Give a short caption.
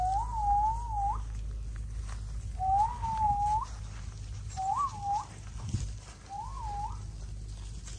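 American bully puppy whining.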